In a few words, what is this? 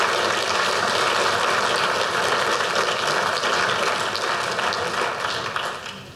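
applause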